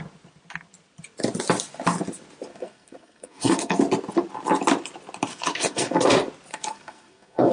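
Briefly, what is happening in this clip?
Cardboard board-game box being handled and its lid lifted off.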